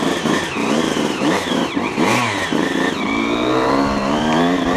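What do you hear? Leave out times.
2004 Honda CR125R 125 cc single-cylinder two-stroke engine with a full Pro Circuit exhaust, being ridden.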